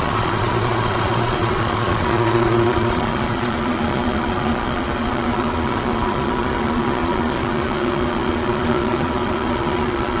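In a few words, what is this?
fan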